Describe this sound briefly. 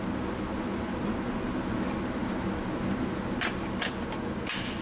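Steady mechanical hum of ventilation.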